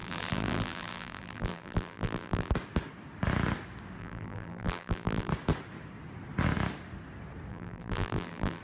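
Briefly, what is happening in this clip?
A 100-shot, 30 mm consumer firework cake firing shell after shell.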